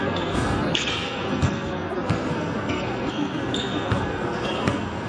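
A basketball bouncing on a hardwood gym floor, with short sneaker squeaks several times as players move.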